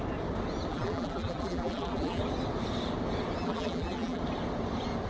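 A large vehicle's engine running steadily, likely a bus idling, with faint high chirps over it.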